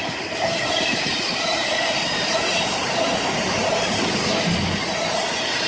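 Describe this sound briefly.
Pacific National intermodal freight train passing close by.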